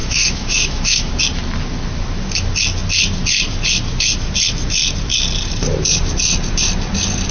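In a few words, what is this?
straight razor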